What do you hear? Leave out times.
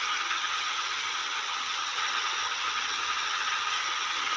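Muddy floodwater rushing down a street in a steady, unbroken hiss.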